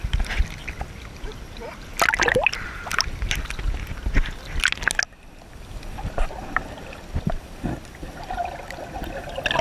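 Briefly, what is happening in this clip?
Water splashing and sloshing around a hand-held action camera at the snorkelling surface.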